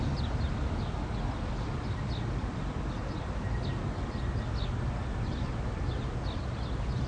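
Airbus A320 on final approach, heard as a steady distant low rumble, with small birds chirping over it: short high falling chirps, about one or two a second.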